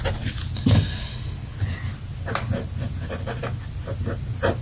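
Pencil drawing on paper: faint, short, quick strokes, with one sharp click about a second in.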